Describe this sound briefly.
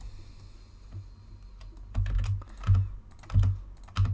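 Computer keyboard keystrokes in short irregular bursts with pauses between, each press landing with a dull low thump.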